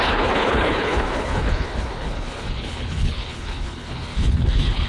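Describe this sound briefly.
Sgt Stout (M-SHORAD) Stryker firing.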